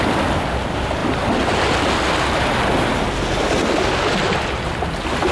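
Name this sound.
waves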